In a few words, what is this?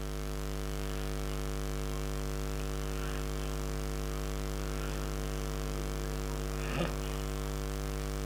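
mains hum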